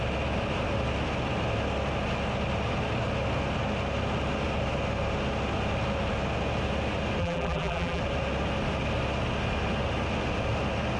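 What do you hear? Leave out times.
Tractor with a roadside mower, running steadily: a constant heavy engine drone that holds the same pitch and level throughout.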